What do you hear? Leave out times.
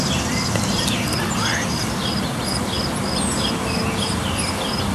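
Outdoor ambience.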